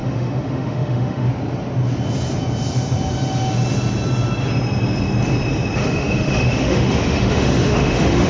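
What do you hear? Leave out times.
R142 subway train pulling out of an elevated station, its electric motors giving a whine that slowly rises in pitch as it accelerates, over the rumble and clack of the wheels on the track.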